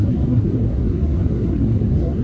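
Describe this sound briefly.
Cabin noise of a Boeing 737-400 on its takeoff roll: the CFM56 engines at takeoff thrust and the runway rumble make a loud, steady, low roar.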